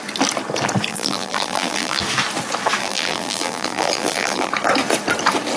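Close-miked eating sounds: chewing of stir-fried duck, with many small light clicks of chopsticks and metal tongs against bowls and the pan.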